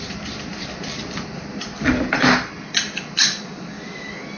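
Fortress FT1135UQ ultra-quiet oil-free compressor running faintly just after being switched on, a low steady hum. A few short sharp sounds cut through it, the loudest about two and a half seconds in and two smaller ones soon after.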